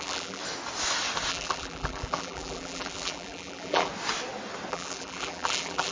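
Hands pressing and stretching a round of dough on a floured marble slab: faint soft rubbing and patting, with one sharp slap about four seconds in as the dough is lifted and handled.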